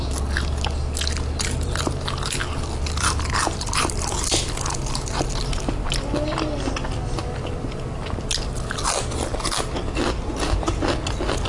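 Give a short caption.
Close chewing and crunching of fried flounder as it is picked apart by hand and eaten, with scattered sharp crackles and clicks, a few louder ones standing out.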